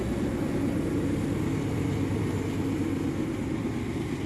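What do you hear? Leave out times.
Union Pacific freight train rolling by, a dense rumble with a steady low drone that slowly fades as the train draws away.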